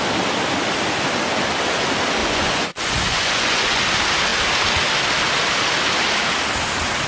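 Waterfall water rushing over rocks, heard up close as a steady roar of noise. It drops out for an instant about two and a half seconds in.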